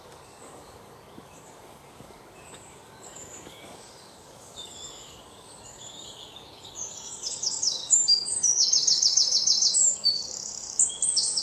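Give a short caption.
Birds singing: high chirps and rapid trilled phrases come in bursts over a faint steady background, with quieter gaps between the bursts.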